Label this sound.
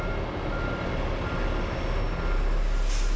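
truck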